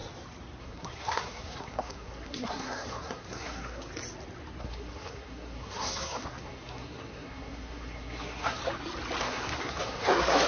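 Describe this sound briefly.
Pool water sloshing and lapping as people wade through it.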